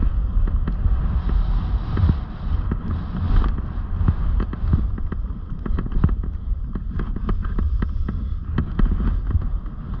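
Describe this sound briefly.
Wind rumbling on the camera microphone while a snowboard rides over snow, its base and edges scraping and chattering continuously.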